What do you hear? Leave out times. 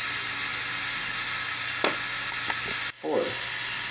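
Motorized Lego Technic drivetrain running with a steady high whir.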